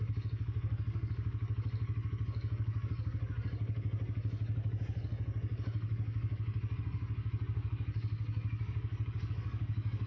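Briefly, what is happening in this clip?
Bajaj Pulsar N160's single-cylinder engine idling steadily, a low even putter.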